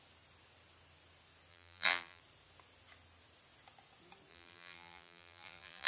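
A few sharp clicks and taps from a bare printed circuit board being handled and turned over in the hands, one about two seconds in and two more near the end, the last the loudest; faint handling rustle between them.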